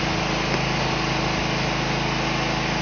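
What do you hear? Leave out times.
Steady background hum and hiss.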